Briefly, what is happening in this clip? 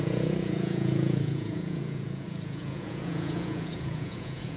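Motorbike engine running close by.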